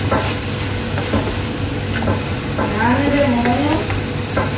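Wooden spatula stirring and scraping chicken and mixed vegetables in a stainless steel pan, the food sizzling steadily over a gas flame. The spatula knocks and scrapes against the pan every second or so.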